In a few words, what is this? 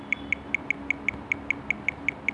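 ticking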